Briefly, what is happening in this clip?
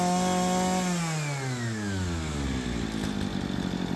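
Robin NB321 brush cutter engine (38 mm bore) running at high revs with the throttle held open.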